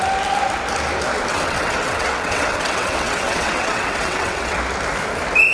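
Steady applause from the arena crowd, then near the end a referee's whistle gives one long, loud blast to start the wrestling bout.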